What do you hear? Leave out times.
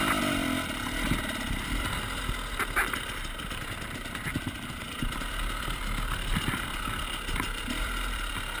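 Husaberg enduro motorcycle's engine running on a forest trail, revving up and down, with scattered sharp knocks and clatter from the bike.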